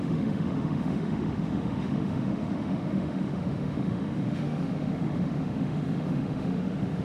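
Isuzu 6BD1-T turbocharged inline-six diesel engine running steadily on a test stand, with an even, unbroken low drone.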